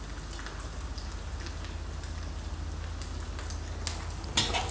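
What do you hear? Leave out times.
Sliced fish balls sizzling in hot oil in a metal wok.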